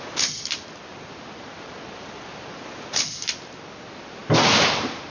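FX Revolution .22 PCP semi-automatic air rifle fired three times at an unhurried pace, each sharp crack followed about a third of a second later by a fainter second crack. Between the second and third shots there is a louder rushing noise, about four seconds in, that fades away in under a second.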